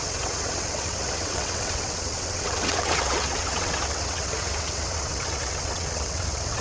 萊萊地質區, Gongliao District - Rocks and waves
Rocks and waves
Zoom H6 MS+ Rode NT4